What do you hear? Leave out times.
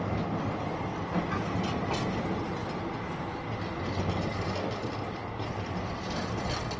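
City trams running past on street track.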